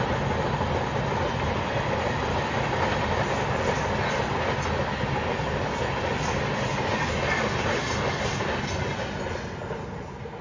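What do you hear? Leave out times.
Tamil Nadu Express passenger train passing close by, its coaches' wheels running over the rails.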